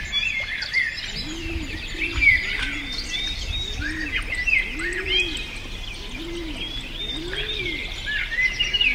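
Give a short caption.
A flock of small seed-eating songbirds chirping busily at a feeder, with many short overlapping chirps and trills.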